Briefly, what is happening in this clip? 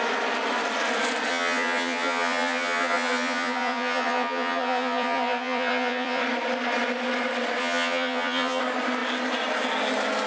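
A field of IndyCars with Honda V8 engines running laps on an oval: a continuous loud engine drone with overlapping rising and falling pitches as cars go past.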